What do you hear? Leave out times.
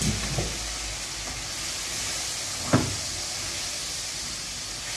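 Floured chicken breasts sizzling steadily in a frying pan as splashed-in brandy cooks off. A few light clicks of a fork against the pan.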